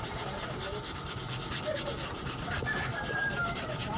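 Stiff hand brush scrubbing the finned core of a clogged truck radiator, in quick back-and-forth strokes at roughly four to five a second, loosening caked dirt from between the fins.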